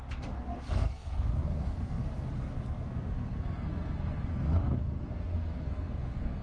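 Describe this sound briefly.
Chevrolet G20 van's 5.7-litre throttle-body-injected V8, breathing through Magnaflow and Cherry Bomb mufflers, running with a deep, steady exhaust rumble.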